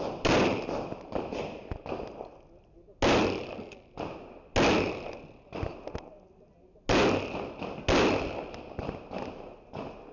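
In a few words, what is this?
gunshot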